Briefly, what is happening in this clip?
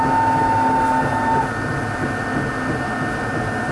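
Tokyo Metro 03 series electric train running, with a steady high electrical whine over the rumble of the train.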